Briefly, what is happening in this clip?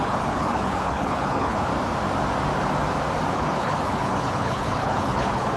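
Steady wash of road traffic from a busy multi-lane highway below, with a faint low steady hum underneath.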